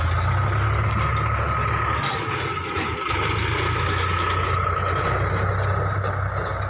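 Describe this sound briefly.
Mahindra tractor's diesel engine idling steadily.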